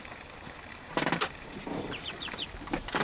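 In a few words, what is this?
chick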